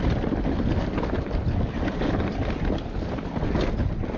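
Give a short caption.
Enduro motorcycle riding off-road, its engine noise mixed with heavy wind buffeting on the on-board microphone.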